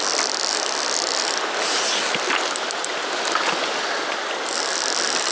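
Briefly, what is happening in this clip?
Steady rush of a fast-flowing river, with a few scattered sharp clicks and ticks over it.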